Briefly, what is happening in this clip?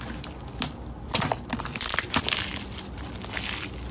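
Slime being stretched, kneaded and pressed by hand, making irregular crackling and popping clicks.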